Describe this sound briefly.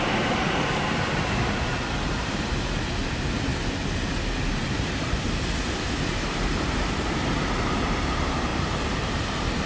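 A freight train runs through the station, a long continuous rumble of wheels and wagons on the track.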